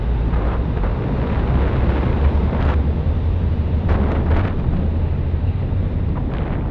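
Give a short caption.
Wind rushing over the microphone of a camera on a moving bicycle, over the steady rumble of traffic on the bridge. A few short clatters come through now and then.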